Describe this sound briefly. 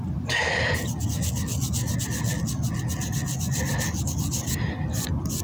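Fingers rubbing caked soil off a small, heavily worn one-centavo monograma coin to clean it: many short, scratchy strokes over a low steady background.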